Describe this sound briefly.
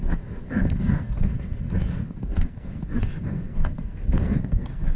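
A hiker's footsteps crunching through snow at a steady walking pace, under a low rumble.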